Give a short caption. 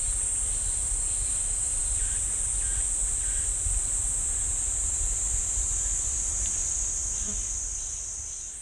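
A chorus of cicadas making a steady, high-pitched buzz in a summer pine forest.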